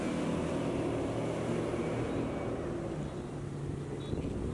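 An outboard-powered cabin runabout running at planing speed: a steady engine hum mixed with rushing water and spray from the hull.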